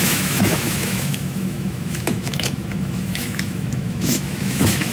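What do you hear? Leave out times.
Handling noise close to a phone's microphone.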